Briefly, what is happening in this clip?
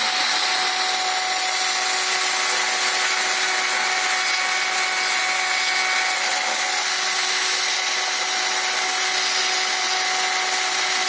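A CNC router's spindle running at high speed while its small end mill cuts into plywood. The sound is a steady high whine with several held tones over the rasping noise of the cut.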